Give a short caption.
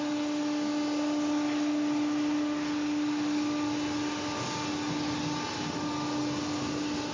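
Hydraulic power unit of a brick kiln-car pusher and ferry cart running with a steady hum.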